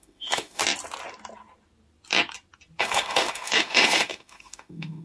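Tangled strands of glass bead necklaces being picked up and handled, the beads rattling and rustling in several short irregular bursts, loudest about three and a half seconds in.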